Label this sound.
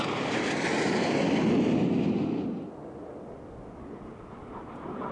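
jet aircraft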